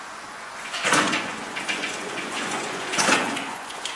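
Elevator doors sliding, starting suddenly about a second in with a clatter, and a second louder clatter a little past three seconds.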